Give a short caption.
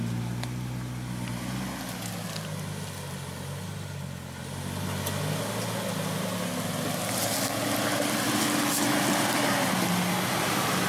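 Jeep Wrangler TJ engine running at crawling speed over a rutted dirt trail, its pitch rising and falling with the throttle.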